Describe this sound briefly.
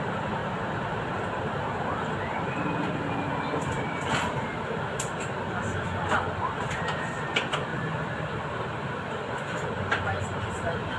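Interior sound of a Solaris Urbino 8.9 city bus under way: a steady engine drone and road noise, with the engine note swelling and easing as the bus drives on, and a few light clicks and rattles.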